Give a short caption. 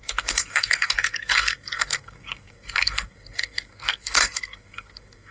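Typing on a computer keyboard.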